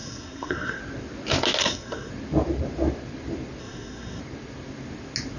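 A quick cluster of sharp clicks about a second in, a few soft knocks after it and a single click near the end: sprue cutters snipping and trimming a small plastic model part.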